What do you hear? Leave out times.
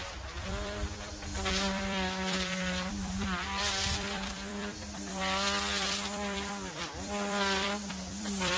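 Gas string trimmer running at high revs, edging along a curb through dry grass. Its whine dips briefly and comes back up a few times as the throttle is eased and opened again.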